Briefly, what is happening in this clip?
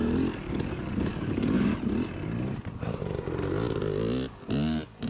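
Yamaha YZ250 two-stroke dirt bike engine being ridden, its pitch rising and falling with the throttle.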